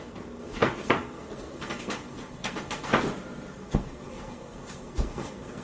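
Scattered clicks and knocks, the loudest about a second in, over a faint steady hum.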